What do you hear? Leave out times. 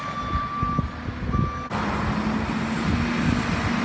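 Diesel garbage trucks running.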